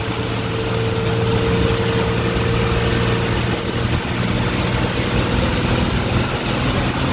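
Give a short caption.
Diesel bus engine running under way.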